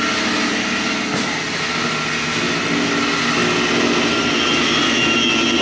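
Steady background hum and hiss of a room, with faint steady tones that grow slightly louder near the end.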